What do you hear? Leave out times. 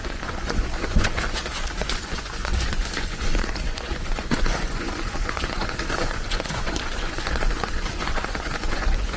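Footsteps of a person and a husky on wet fallen leaves, with rain pattering steadily and many small ticks of drops.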